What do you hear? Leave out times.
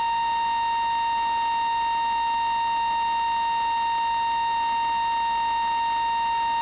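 Steady high test tone with overtones from a Westinghouse W516M valve radio's loudspeaker, turned up loud, holding one pitch throughout. It is the signal generator's modulation tone coming through the set while it is fed a 455 kHz signal for IF alignment.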